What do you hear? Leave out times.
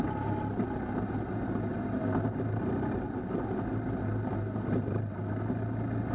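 Adventure motorcycle engines running at low speed on a dirt track, steady throughout, with the pitch rising and falling gently as the throttle changes.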